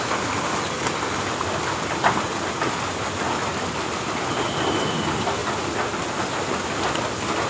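Steady rain falling, an even hiss with a few scattered short taps.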